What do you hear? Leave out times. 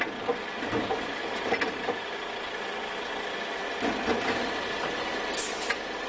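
Scania garbage truck with an NTM side-loader.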